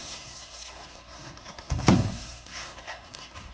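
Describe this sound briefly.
Cardboard box being handled and its top flap pried open: faint scraping and rustling of cardboard.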